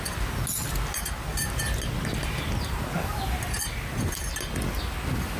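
Metal knife and fork clinking and scraping against a ceramic bowl while cutting through a jumbo bakso meatball: irregular sharp clinks, about two a second.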